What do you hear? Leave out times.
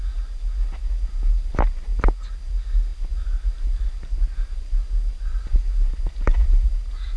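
Wind rumbling on the camera microphone, a constant low buffeting, with about six sharp knocks scattered through it.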